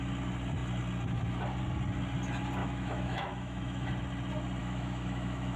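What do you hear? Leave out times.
Komatsu PC75UU mini excavator's diesel engine running steadily as it crawls up steel loading ramps onto a truck bed. Its tracks knock and clank on the ramps now and then.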